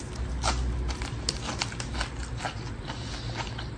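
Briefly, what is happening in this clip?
Crisp battered tempura vegetables being bitten and chewed: a run of separate crunches.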